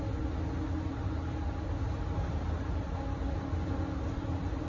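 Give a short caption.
Airport people-mover train running, heard from inside the car: a steady low rumble with a faint hum over it.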